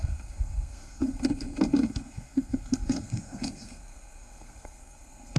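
Handling noise of a small trout being unhooked in a wooden-framed rubber-mesh landing net: a low rumble, then a string of light knocks and clicks of the net and fish against the kayak, with a sharp click near the end.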